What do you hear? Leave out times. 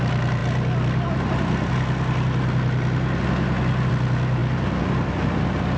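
BVP-01 (Czech-built BMP-1) infantry fighting vehicle's UTD-20 V6 diesel engine running with a steady low drone, heard close up from on top of the hull.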